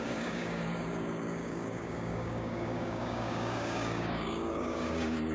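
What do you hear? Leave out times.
Motor vehicle engines running steadily, swelling and falling in pitch as vehicles pass.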